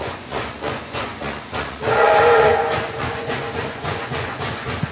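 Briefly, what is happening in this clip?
Steam locomotive working, its exhaust beating in a steady rhythm.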